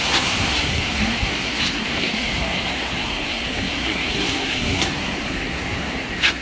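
Shallow spring-fed stream running over rocks, a steady rushing wash of water, with two sharp clicks about a second and a half before the end.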